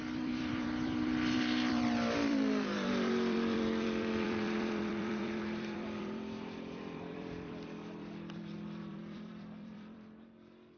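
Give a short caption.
Moki radial engines of giant-scale RC P-47 Thunderbolt models flying several passes. The engine note rises in pitch as each pass approaches and drops as it goes by.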